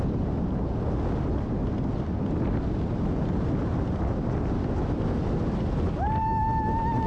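Wind buffeting the camera microphone on a moving scooter, a steady low rumble. About six seconds in, a steady high-pitched tone starts with a quick upward slide and holds for about two seconds.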